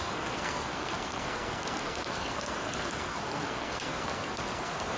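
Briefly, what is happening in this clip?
Steady rain falling, an even wash of sound with scattered sharper ticks of single drops.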